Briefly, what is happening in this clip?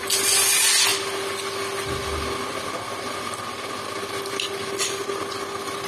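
A person eating by hand.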